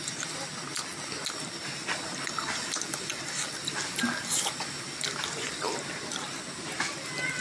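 Close-miked eating sounds of a person chewing masala chicken curry: sharp wet mouth smacks and clicks at irregular intervals, roughly one a second.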